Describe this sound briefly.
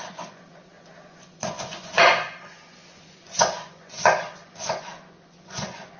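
Large kitchen knife chopping red onion on a wooden cutting board.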